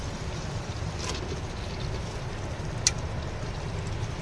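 A steady low rumble, with two sharp clicks: one about a second in and a louder one near the three-second mark.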